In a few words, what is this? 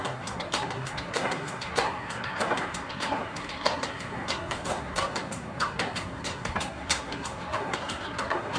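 engine hoist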